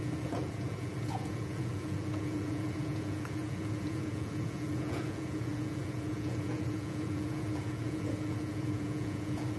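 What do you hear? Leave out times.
A click.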